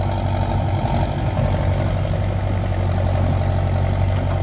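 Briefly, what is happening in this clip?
Backhoe loader's diesel engine running steadily as it cuts a dirt road.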